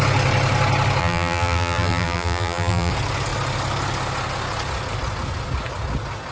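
Mitsubishi 6D16 six-cylinder diesel engine of a dump truck idling steadily. It fades a little near the end.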